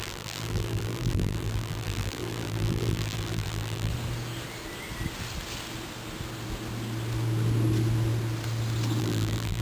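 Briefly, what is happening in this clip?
Leafy branches rustling, with sharp cracks of twigs now and then, as someone works on a brush lean-to shelter.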